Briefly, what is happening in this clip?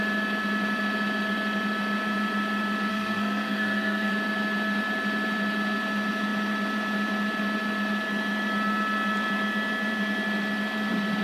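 A steady hum made of several constant tones, one low and a few higher, holding unchanged throughout.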